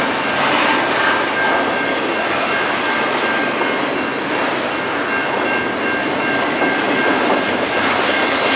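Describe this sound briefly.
Double-stack intermodal well cars of a freight train rolling past at speed: a steady rumble with steel wheels clattering on the rails.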